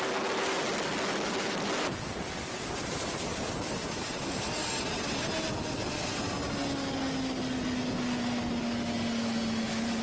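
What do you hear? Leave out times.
Onboard sound of a Suzuki GSR's inline-four engine under hard acceleration.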